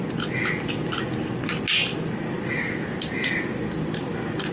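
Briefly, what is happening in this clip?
Small spoon scraping and clicking against a white dish as sugar is pushed off it into a small bowl: soft scrapes and scattered light ticks.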